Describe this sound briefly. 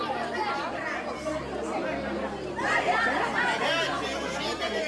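Many young voices talking over one another in loud, unbroken chatter, with no single speaker standing out.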